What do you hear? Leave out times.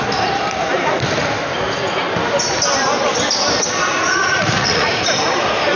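Basketball bounced on a hardwood gym floor during a free throw, over the talk of spectators echoing in a large gym, with short high sneaker squeaks throughout.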